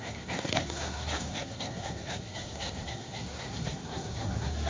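A dog panting faintly in quick, even breaths, winded from running.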